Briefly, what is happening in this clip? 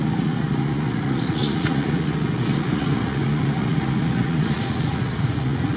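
A steady low rumble throughout.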